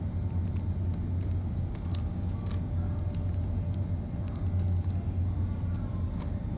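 Steady low hum of a supermarket's open refrigerated display cases, with a few light clicks and crinkles from a plastic-wrapped pastry pack being handled.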